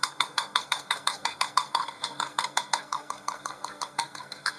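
A metal fork beating an egg white in a glass bowl: the tines tap the glass in a quick, even rhythm of about six clicks a second, stopping shortly before the end.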